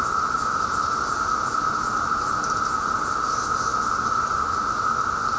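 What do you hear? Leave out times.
Chorus of Brood X periodical cicadas: one steady, unbroken droning whine, with a fainter, higher pulsing buzz over it.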